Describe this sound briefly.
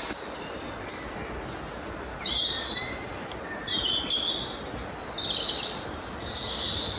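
Woodland birdsong: several small birds chirping and singing in short phrases over a steady background hiss.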